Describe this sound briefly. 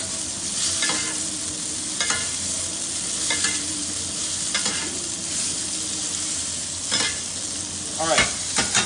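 Steak sizzling hard in butter in a hot cast-iron skillet.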